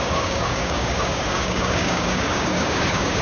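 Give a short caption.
Standard gauge tinplate model train running past on metal track: a steady rumble of its wheels and motor.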